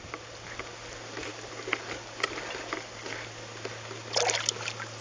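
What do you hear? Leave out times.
Lake water sloshing and lapping against a rowboat's side as a hand holds a caught fish in the water for release.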